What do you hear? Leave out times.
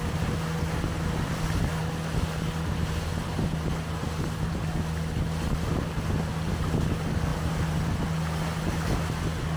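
Outboard engine of a small motorboat running at steady cruising speed.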